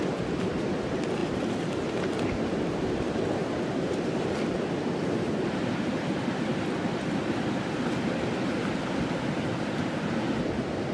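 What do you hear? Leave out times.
Steady rushing outdoor noise at an even level throughout, with a few faint clicks here and there.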